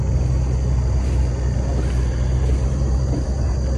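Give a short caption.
Steady chorus of insects, crickets by the sound's kind, singing as a continuous high trill over a steady low rumble, with a few faint ticks.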